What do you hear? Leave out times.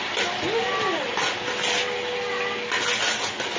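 Sweet potato pieces sizzling as they fry in oil in a stainless steel pan, with a metal spoon scraping and clinking against the pan several times as they are turned.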